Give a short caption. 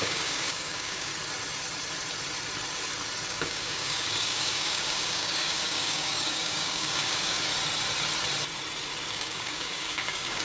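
Pork neck steaks sizzling steadily in a hot frying pan, with a few light clicks of tongs against the meat and pan.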